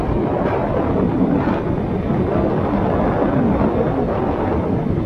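Wind rushing over the microphone of a moving e-bike, a steady rough noise with the hum of travel along the road.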